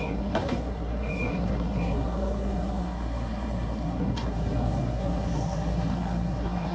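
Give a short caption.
Kobelco SK17SR mini excavator's diesel engine running steadily under hydraulic load while it digs and slews, its pitch shifting as the work changes.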